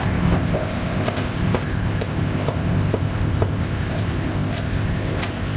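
Street traffic with motorbike engines running close by: a steady low engine hum.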